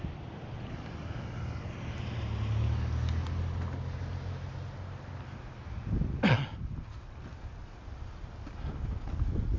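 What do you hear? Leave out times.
Wind buffeting the microphone of an action camera mounted on a moving bicycle, over the rumble of tyres on the road, with a few sharp knocks from the bike going over bumps.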